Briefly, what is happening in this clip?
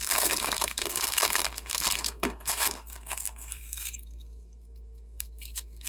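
Glossy slime being squeezed and stretched by hand, giving bursts of sticky crackling and popping.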